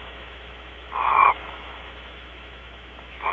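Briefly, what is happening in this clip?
Barn owl giving a long series of short hissing calls.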